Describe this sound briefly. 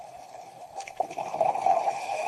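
Underwater recording.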